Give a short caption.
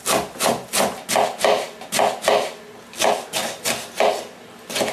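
Kitchen knife chopping fresh herbs on a cutting board.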